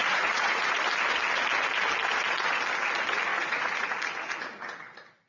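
Audience applauding, the clapping fading out and stopping about five seconds in.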